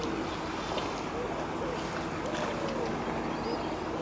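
A dove cooing several times in short, arched low notes over the steady wash of calm sea water.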